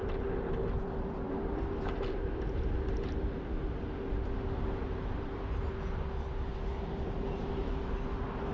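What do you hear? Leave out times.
A scooter riding along a path.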